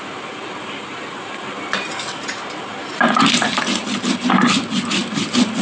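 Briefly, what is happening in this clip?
Grinding stone rolled and pushed back and forth on a flat stone slab (shil-nora), stone scraping and knocking on stone in quick rhythmic strokes as cumin, soaked poppy seeds and green chillies are ground into a paste.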